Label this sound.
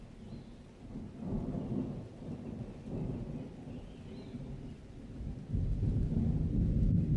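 rumble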